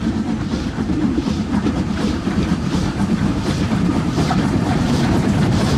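LNER K4 class 2-6-0 three-cylinder steam locomotive working hard with a goods train, its exhaust beating in a steady rhythm over the rumble of wheels and wagons. It grows louder as it approaches.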